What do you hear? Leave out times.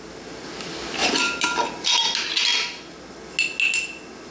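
Glass spice jars and a small metal spoon clinking and knocking as spices are measured out.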